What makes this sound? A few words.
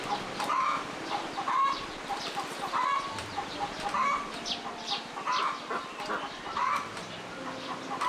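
chicken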